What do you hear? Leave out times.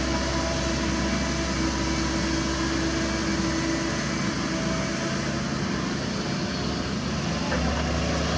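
Komatsu PC195LC crawler excavator's diesel engine running steadily while it digs, its note shifting as the hydraulics take load.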